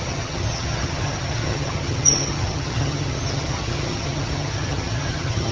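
A small bird giving a few short, high chirps, each falling in pitch and spaced irregularly, over a faint low rumble.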